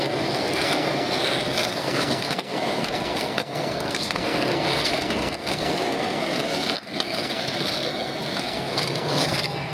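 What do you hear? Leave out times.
Skateboard wheels rolling on rough asphalt in a steady rumble, broken several times by sharp clacks of the board popping and landing during flatground tricks.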